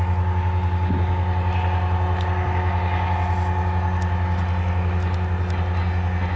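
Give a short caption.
Diesel engines of an approaching CSX freight train's locomotives, an EMD SD70MAC leading a GE ET44AC, make a low steady drone that grows gradually louder.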